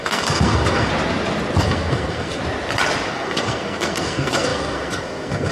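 Badminton rally: sharp cracks of rackets striking the shuttlecock, about one every second or so, with low thuds of players' shoes landing on the court.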